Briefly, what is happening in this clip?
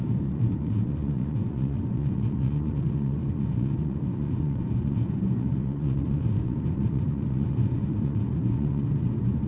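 Cabin noise of a Ryanair Boeing 737-800 climbing just after takeoff, heard from a seat over the wing. A steady low rumble of the jet engines and rushing air, with a faint steady whine above it.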